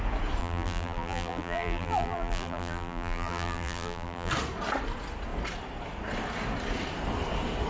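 City street ambience: a steady low rumble of road traffic with indistinct voices of passers-by and a few short clicks around the middle.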